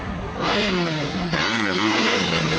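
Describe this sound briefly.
Motocross bike engines revving up and down again and again as the bikes accelerate out of turns and over jumps on a dirt track.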